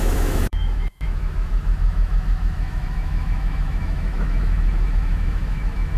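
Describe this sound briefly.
Steady low rumble inside a train carriage.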